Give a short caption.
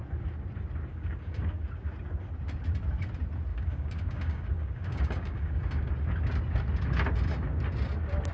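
Road vehicle heard from inside the cabin while driving on a rough road: a steady low engine and road rumble with frequent small rattles and knocks.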